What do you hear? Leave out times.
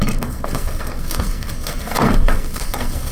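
Hands opening and unpacking a cardboard trading-card box: lid flaps folding, paper and packaging crinkling and tearing, with irregular sharp clicks and knocks.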